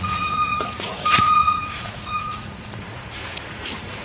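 A vehicle's reversing alarm beeping, one steady high-pitched beep about every second, over a low engine hum; the beeps stop about two and a half seconds in.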